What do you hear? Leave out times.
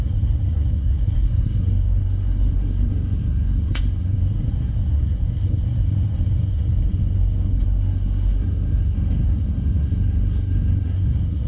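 A parked semi truck's diesel engine idling: a loud, steady low drone heard inside the cab.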